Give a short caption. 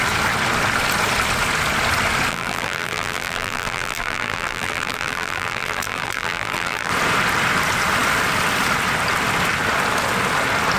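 Battered chicken deep-frying in hot oil in a cast-iron cauldron (gamasot): a steady, dense sizzle and bubbling, with a few faint clicks.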